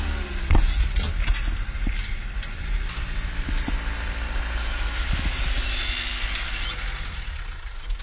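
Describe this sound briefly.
A vehicle engine revving up and down again and again.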